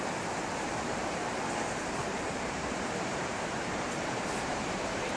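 Steady rushing noise of surf breaking on a sandy beach, mixed with wind on the microphone.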